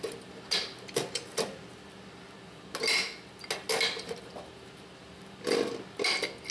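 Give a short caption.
Metal clinks and scrapes from a pipe wrench turning an old well-pump pressure switch off its threaded standpipe fitting. They come in short bursts.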